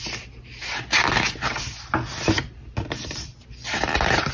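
Pages of a picture book being turned by hand: paper rustling and fingers sliding over the pages in several short rustles, the strongest about a second in and near the end.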